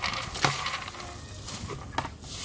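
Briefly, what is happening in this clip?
Scattered clicks and rattles of a plastic feeder ball being knocked and rolled about on dirt by an animal's snout.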